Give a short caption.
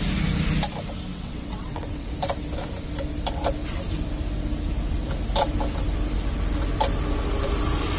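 A vehicle engine running steadily with a low rumble, with a handful of short, light metallic clicks and taps from the tool on the air filter's centre nut as the new element is fitted.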